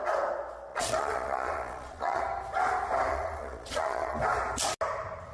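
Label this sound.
dog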